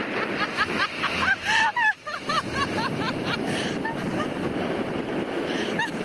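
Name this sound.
wind noise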